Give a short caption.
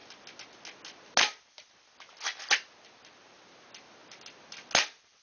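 Cybergun Desert Eagle airsoft pistol firing BBs at a CD.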